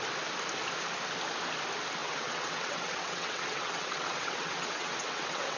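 Small waterfall on a burn pouring into a pool, a steady rush of water. The flow is light because the weather has been dry recently.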